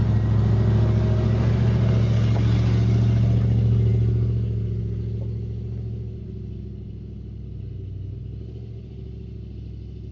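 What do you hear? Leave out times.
Ford E350 4x4 van driving along a dirt road and passing close by.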